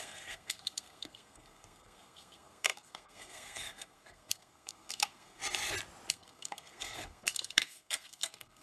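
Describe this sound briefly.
Craft knife cutting black card along a steel ruler: repeated short, scratchy strokes of the blade drawn through the card, with many sharp clicks and taps in between.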